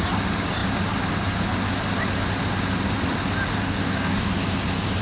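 Fire apparatus engines running steadily at a fire scene, a constant low hum.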